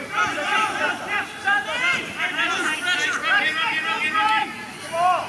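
Several men's voices shouting and calling at once on a football pitch, overlapping in a loose babble that eases off near the end.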